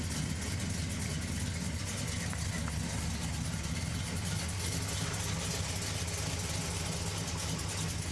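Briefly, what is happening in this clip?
Engine of a 1970s Ford F-series pickup idling steadily: an even low hum that neither revs nor changes.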